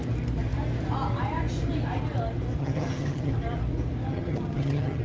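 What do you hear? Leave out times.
Restaurant dining-room noise: a steady low hum under indistinct background voices, with occasional small clicks and clinks.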